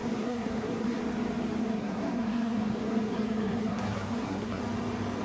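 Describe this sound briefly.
Steady motor-driven machine hum, a low drone with a few fixed humming tones over a hiss.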